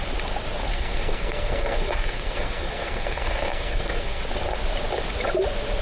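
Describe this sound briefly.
Muffled underwater sound picked up through a submerged camera's housing.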